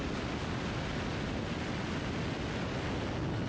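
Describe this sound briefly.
Loud, steady wind rush buffeting the microphone of a camera mounted low on a fast-moving sport motorcycle, an even roar with no clear engine note standing out.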